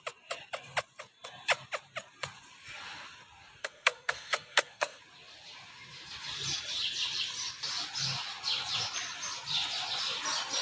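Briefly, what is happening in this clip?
Small birds chirping and twittering in a busy chatter, with a few short whistled notes.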